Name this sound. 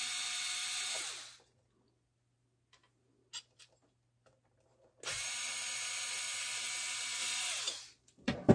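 electric screwdriver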